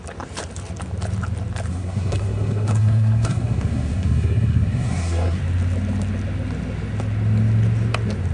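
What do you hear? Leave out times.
English Mastiff chewing and gnawing a raw pork butt, with scattered wet clicks and crunches.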